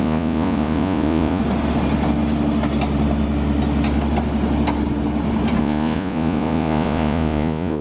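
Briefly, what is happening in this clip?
A 2005 Atlas Copco ROC F9CR crawler drill rig's Caterpillar C9 diesel engine running as the rig drives on its steel crawler tracks, with faint clicks from the tracks.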